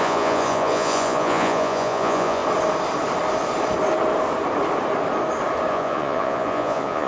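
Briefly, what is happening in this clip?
Moscow Metro Ezh-3/Em-508T-series subway train running at speed, heard from inside the car: a loud steady rumble of wheels on rail with a steady high-pitched tone over it and scattered clicks from the track.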